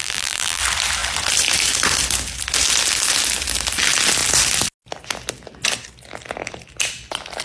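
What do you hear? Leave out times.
Crunchy slime packed with beads and crunchy bits being squeezed, stretched and poked by hand.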